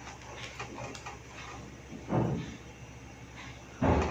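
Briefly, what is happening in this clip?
Red silicone spatula stirring thick, simmering strawberry jam in a non-stick pan: a handful of soft, short scrapes and knocks against the pan.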